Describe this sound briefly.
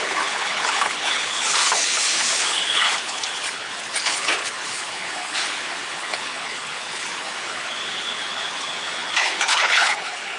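Outdoor street noise with traffic, and a long metal ladle stirring daal in a large metal cooking pot, knocking and clinking against the pot now and then.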